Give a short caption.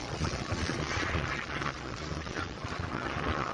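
Loud dust-storm wind gusting and buffeting the phone's microphone in a heavy, rumbling rush.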